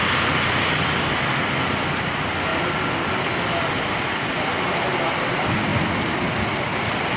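Heavy rain pouring down steadily, an even, dense hiss of rain on the road and trees.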